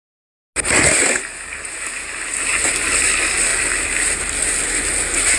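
Storm wind rushing as a steady loud hiss on a phone microphone during a snowstorm, starting suddenly after a half-second dropout near the start.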